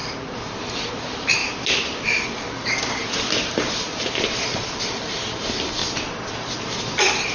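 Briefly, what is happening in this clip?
Short breathy mouth sounds and sniffs, scattered.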